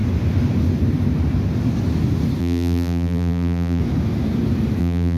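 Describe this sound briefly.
Freight train cars rolling past underneath: a steady heavy rumble of steel wheels on rail.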